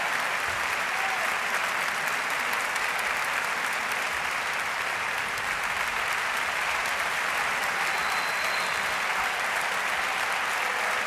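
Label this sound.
applause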